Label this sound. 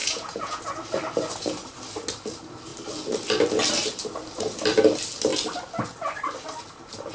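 guinea pig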